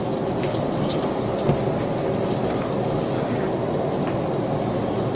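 Fat sizzling steadily in frying pans holding a haggis slice, a tattie scone and a fried egg, with scattered small crackles and a soft knock about one and a half seconds in.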